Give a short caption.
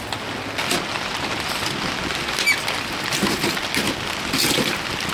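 Steady rain falling on a tent tarp, with scattered clinks and knocks of metal camp cookware as water is poured into a metal pot and the pot is set on a small wood stove.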